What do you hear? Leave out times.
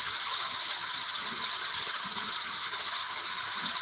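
Sliced onions sizzling as they fry in hot oil in a pot.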